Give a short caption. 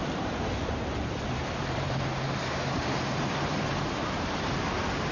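Small surf breaking and washing up the sand at the water's edge.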